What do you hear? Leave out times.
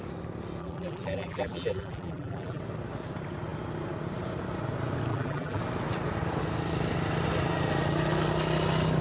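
A motorbike engine passing on the road.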